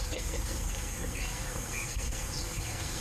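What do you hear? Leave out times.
Small birds calling: scattered short chirps and little whistled glides, over a low steady rumble.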